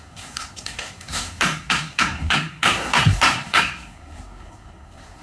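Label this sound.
child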